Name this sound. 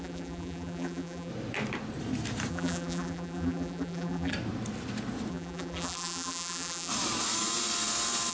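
drill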